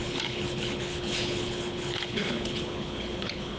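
Handling sounds of a hot glue gun and foam parts on a wooden workbench: three short sharp clicks, the loudest in the middle, and a faint rub, over a steady hum of room noise.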